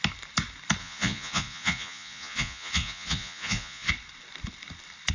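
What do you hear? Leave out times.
ESEE Laser Strike survival knife chopping into the trunk of a wet madrone sapling about two inches thick.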